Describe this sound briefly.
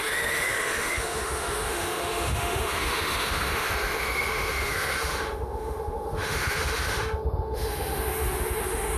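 Huina remote-control excavator's small electric motors whining as it digs, the whine shifting in pitch as the boom, bucket and tracks move, over a steady hum.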